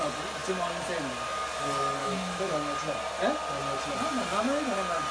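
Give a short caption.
Hair dryer running steadily: an even blowing hiss with a constant high motor whine. A person's voice rises and falls in pitch over it.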